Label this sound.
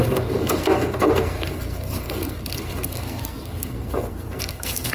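electrical connector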